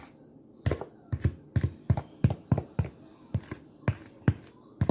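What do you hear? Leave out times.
A spoon knocking against a mixing bowl while brownie batter is stirred.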